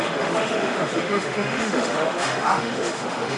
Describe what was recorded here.
two gentleman discussing television cables and what one of them ate at the party last night - schnitzel, potato and salad ...